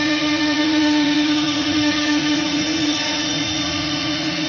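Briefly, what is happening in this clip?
Air-cooled CNC router spindle running at speed with a steady whine while its bit carves grooves into a fiberboard panel. The cutting noise swells slightly as the head moves along the design.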